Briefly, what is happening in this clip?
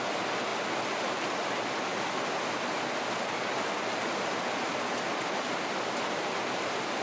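Heavy downpour pelting on forest leaves, a steady dense hiss of rain.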